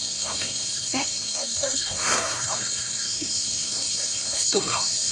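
Crickets chirping in a steady night-time chorus, with one soft brief noise a little over two seconds in.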